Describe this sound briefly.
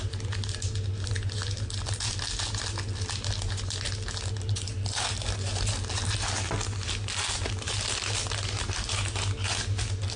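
A trading-card pack's wrapper crinkling and tearing as it is opened by hand. It is a continuous run of crackly rustles.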